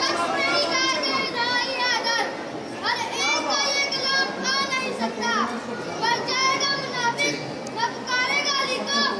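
Speech: raised, high-pitched voices with short pauses.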